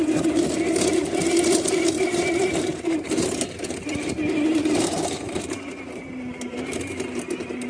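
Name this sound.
go-kart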